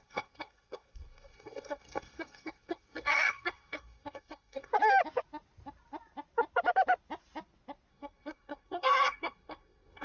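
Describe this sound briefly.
Roosting domestic hens clucking in a run of soft notes.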